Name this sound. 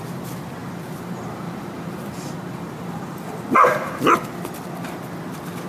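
dog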